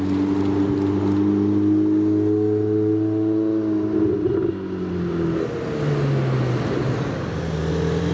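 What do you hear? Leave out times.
Ferrari 488 GTB's 3.9-litre twin-turbo V8 exhaust.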